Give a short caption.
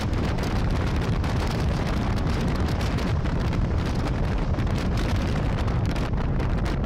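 Heavy wind buffeting on an in-car camera microphone in an open-top roadster, over the engine running hard under full load.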